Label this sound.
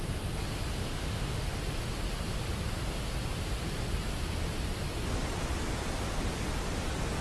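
pink noise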